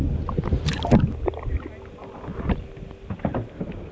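Water splashing and knocking against a boat's side in short, irregular splashes, over a low rumble that fades out about two seconds in.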